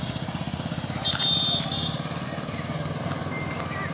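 An engine idling faintly with a steady low pulsing, and a short high-pitched tone about one and a half seconds in.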